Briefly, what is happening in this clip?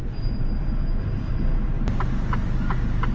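Mercedes-Benz truck engine running steadily, heard from inside the cab while driving.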